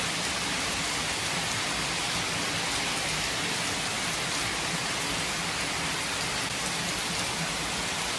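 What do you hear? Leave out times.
Steady rain falling: an even, unchanging hiss.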